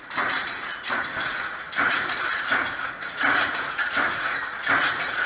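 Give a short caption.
Wire-fed screw-making machine running, with a fast, continuous metallic clatter of its punch and die working the steel wire.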